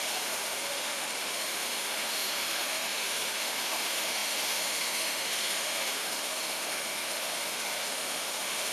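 Steady, even background din with no distinct events or clear engine note.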